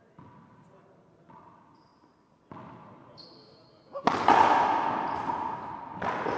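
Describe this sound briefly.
A racquetball bounced on a hardwood court floor several times, softly, before the serve.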